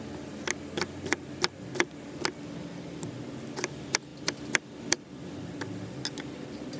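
Carbon-steel cleaver chopping through a tomato onto a wooden cutting board: a quick, irregular run of sharp knocks as the blade hits the board, a short pause about three seconds in, then another run, with fainter taps near the end.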